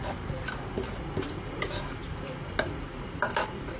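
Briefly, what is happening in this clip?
A spatula scraping thick chocolate batter out of a metal mixing bowl into a round baking tin, with scattered light clinks of utensil on metal.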